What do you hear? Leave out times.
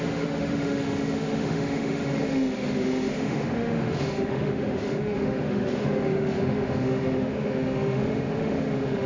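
Kato HD512 excavator's diesel engine and hydraulics running steadily under load while digging, heard from inside the operator's cab, with small rises and falls in pitch.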